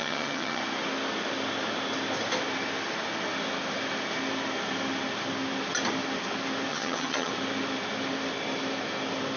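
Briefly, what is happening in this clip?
Steady electrical and mechanical hum of a powered-up Amada Vipros 255 CNC turret punch press standing at idle, with a few short sharp clicks in the first part.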